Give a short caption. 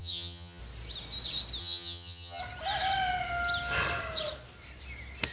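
Outdoor birdsong: songbirds singing in short high trilled phrases, several times.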